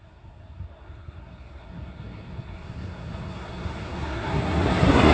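Level-crossing alarm bell ringing about three times a second as a 313 series electric multiple unit approaches; the train's rumble and rushing grow steadily and drown out the bell, becoming loud as the train passes close by near the end.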